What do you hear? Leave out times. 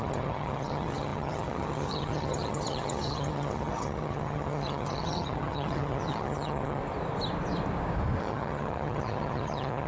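Low steady rumble of a departing LNER High Speed Train's diesel power car.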